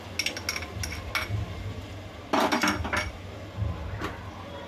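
Spoon and wooden spatula knocking and scraping against a metal cooking pot as yogurt is added to potatoes and tomatoes: a run of light clinks and taps, with one louder clatter about halfway through.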